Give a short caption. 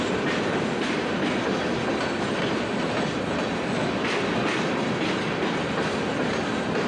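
A string of railroad tank cars being shoved slowly past, their steel wheels clicking and clattering irregularly over rail joints above a steady rolling rumble.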